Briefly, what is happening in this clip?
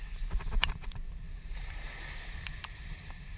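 Wind buffeting the camera microphone in a steady low rumble, with small waves lapping on a sand and shell beach and scattered light clicks.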